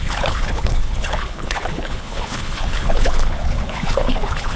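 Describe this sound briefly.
Wind buffeting the microphone with a steady low rumble.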